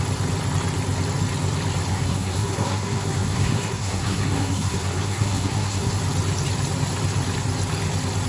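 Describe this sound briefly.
Chicken karaage deep-frying in oil, a steady sizzle, over a steady low hum.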